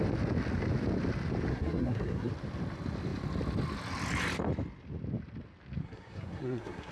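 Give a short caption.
Heavy wind rumble on the microphone of a moving open vehicle, over the vehicle's running engine.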